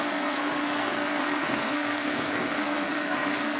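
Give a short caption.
An airport crash fire truck's engine and fire pump running hard while its turrets spray water: a loud steady roar with a high whine.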